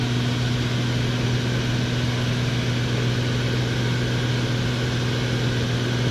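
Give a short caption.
Piston engine and propeller of a light single-engine high-wing plane droning steadily in cruise, heard from inside the cabin.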